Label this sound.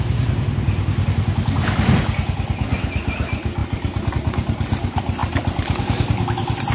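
engine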